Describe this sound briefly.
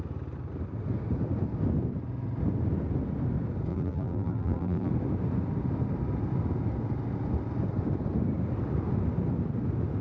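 Road vehicle on the move, engine and tyre noise mixed with a steady low wind rumble on the microphone.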